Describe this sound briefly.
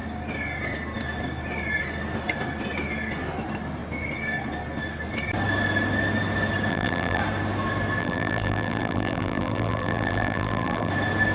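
Large old engine lathe turning a steel roller, its cutting tool scraping along the steel with a steady high whine over the machine's running hum.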